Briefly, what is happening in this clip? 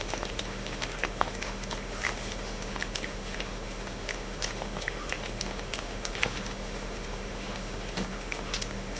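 A cat licking and mouthing a paste treat from a stick pouch.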